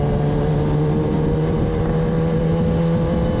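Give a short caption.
Kawasaki Ninja ZX-10R's inline-four engine under way.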